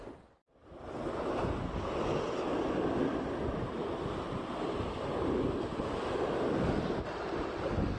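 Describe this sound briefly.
Rough sea waves washing and breaking against a concrete seawall, with strong wind buffeting the microphone.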